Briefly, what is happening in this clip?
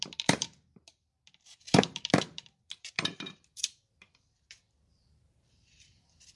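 Machete blade striking a bamboo strip against a wooden chopping block.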